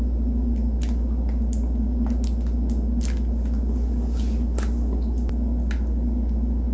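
Squeeze bottles of coleslaw dressing and ketchup sputtering as sauce is piped out: a scattered run of short squirts, pops and clicks over a steady low hum.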